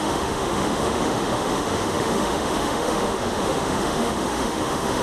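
A massive torrent of water gushing from a hillside outlet chute and crashing down into the valley: a loud, steady, unbroken roaring rush.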